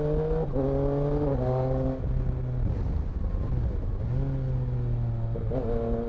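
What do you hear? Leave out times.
Yamaha Tracer 900 GT's 847 cc inline three-cylinder engine under hard acceleration. The engine note climbs, drops sharply at each clutchless quickshifter upshift, and climbs again.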